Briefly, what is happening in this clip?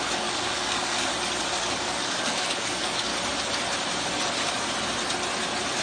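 Small tractor engine running steadily under load while driving a tractor-mounted two-row corn silage harvester that cuts and chops standing corn stalks. The result is a dense, continuous mechanical clatter and rush that does not let up.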